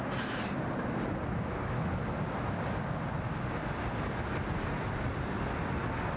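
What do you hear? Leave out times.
Steady road traffic passing close by: cars, vans and articulated lorries, a continuous wash of tyre and engine noise.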